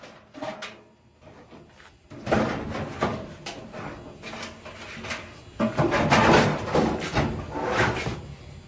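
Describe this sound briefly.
Sheet-metal panels of a GE/Hotpoint electric dryer being handled and pulled off: irregular clunks, knocks and scrapes of metal.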